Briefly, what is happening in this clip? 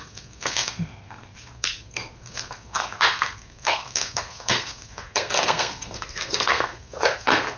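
Plastic transfer tape and its paper vinyl backing being peeled apart and handled: a long run of short, irregular crinkles and crackles.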